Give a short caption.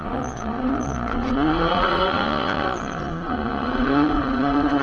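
Subaru Impreza GC's flat-four engine heard from inside the cabin at racing pace, its revs climbing and dropping again and again through gear changes and lifts, over a steady noise of tyres on snow.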